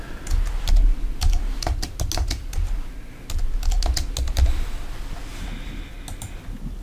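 Typing on a computer keyboard: a run of irregular keystroke clicks, thinning out near the end.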